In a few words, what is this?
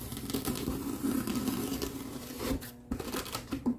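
razor blade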